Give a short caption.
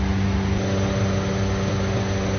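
Steady hum of running bakery machinery, an electric motor drone holding a few constant tones, with a few soft knocks now and then.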